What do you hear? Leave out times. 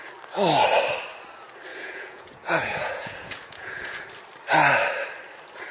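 A person breathing heavily from the exertion of climbing steps.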